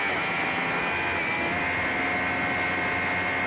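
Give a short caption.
Sport motorcycle engine held at high revs under hard acceleration on track, with wind rushing past.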